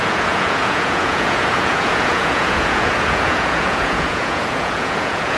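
Heavy rain and strong wind of a severe thunderstorm, a steady loud rushing hiss. A low rumble swells briefly about halfway through.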